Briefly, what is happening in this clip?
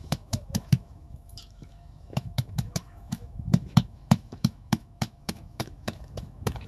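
Hands slapping a round of bread dough to stretch it flat: a run of sharp slaps, first in short groups.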